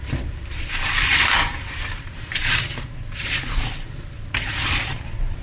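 Spatula stirring thick pound cake batter in a plastic bowl: soft, wet scraping strokes, about one a second.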